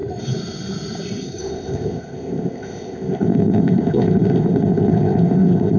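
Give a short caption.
Scuba diver breathing through a regulator underwater: each breath is a short hiss on the inhale.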